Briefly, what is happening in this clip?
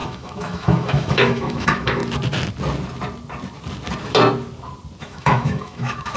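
Metallic clinks, taps and scraping as wires and a soldering iron are worked against LED pins inside a sheet-metal UPS case.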